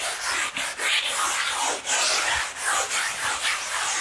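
Hand-sanding a dried glycero primer coat on a wall with fine-grit (180) sandpaper: a dry, scratchy rubbing in repeated strokes, along with palms sweeping over the wall. This light sanding knocks down small bumps and fibres before the finish coat.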